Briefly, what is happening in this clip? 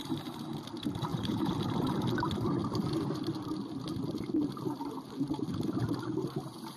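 Underwater sound of a scuba dive: divers' exhaled regulator bubbles gurgling in repeated surges over a low, muffled rumble.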